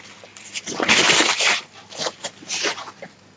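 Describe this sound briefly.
Kitchen paper towel rustled and crumpled in the hands.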